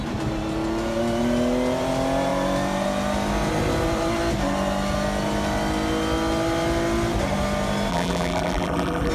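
Race car engine heard from inside the cockpit, accelerating hard and pulling up through the gears: its pitch climbs steadily, then drops sharply at three upshifts.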